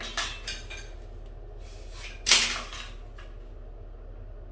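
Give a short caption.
Scattered clicks and knocks of hand tools and wood trim pieces being handled on a tiled floor.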